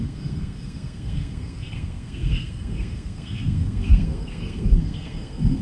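Gusting wind ambience, a low rumble that swells and falls. Over it come a series of short, high bird chirps in the middle stretch.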